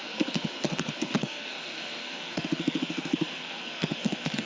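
Computer keyboard keys clicking as a file name is typed, in three quick runs of keystrokes over a steady hiss.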